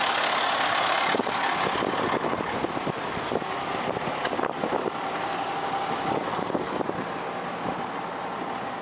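Digger derrick utility truck's engine running steadily, with scattered clicks and knocks over it.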